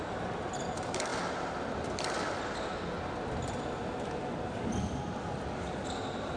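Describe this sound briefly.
Squash rally.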